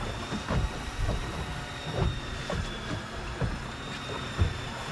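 Electric fishing reel winding line in under load with a steady high whine that wavers slightly, over irregular low slaps of water against the boat's hull.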